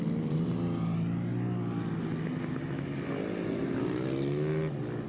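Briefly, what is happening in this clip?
Several supermoto race motorcycles on track, their engines rising and falling in pitch as they rev and shift, the bikes overlapping one another.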